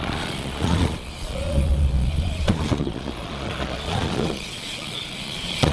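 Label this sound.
BMX bike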